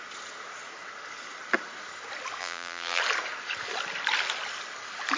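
Shallow sea water splashing and sloshing in short bursts, several times in the second half and growing stronger, over a faint steady hiss.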